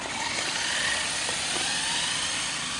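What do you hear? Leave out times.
1/10-scale RC touring car running on asphalt: its electric motor and gears whine, rising in pitch again and again as it accelerates, over a rushing noise that swells and fades.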